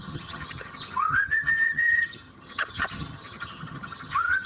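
A person whistling: one long whistle that slides up and then holds, and a short rising one near the end. Two sharp clicks fall between them.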